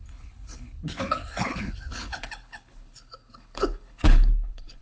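A man bursting into helpless laughter in short gasping bursts, with a sharp heavy thump a little past three and a half seconds in as he doubles over toward the desk and microphone.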